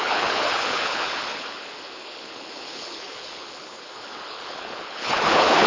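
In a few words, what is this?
ocean waves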